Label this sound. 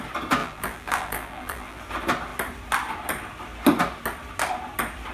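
table tennis ball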